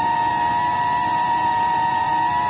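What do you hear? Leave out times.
Quadcopter drone's motors and propellers giving off a steady high-pitched whine, shifting slightly in pitch now and then as it climbs.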